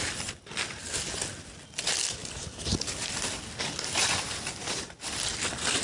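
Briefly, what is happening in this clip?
Irregular rustling and crackling of leaves and brush as a person moves through dense undergrowth.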